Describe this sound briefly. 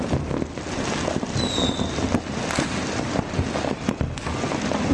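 Dense, unbroken crackling and popping of many firecrackers and fireworks going off across the city at once.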